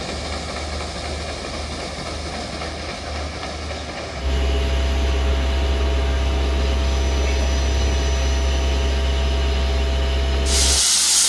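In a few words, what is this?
steam locomotive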